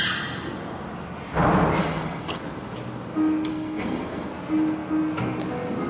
Couloir du Bâtiment, collège de Saint-Estève, Pyrénées-Orientales, France - Couloir du Bâtiment 1. Chorale
Dans le couloir du bâtiment 1, devant la salle de la chorale.
Preneur de son : Thierry.
February 2011